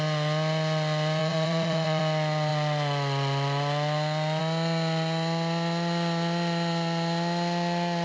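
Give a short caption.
Oleo-Mac 952 chainsaw, a 51.7 cc two-stroke with a 45 cm Oregon bar and 21LPX chain, running at full throttle while cutting through a stump, its note sagging a little as the chain bites into the wood.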